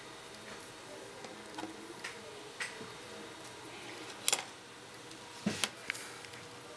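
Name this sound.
stylus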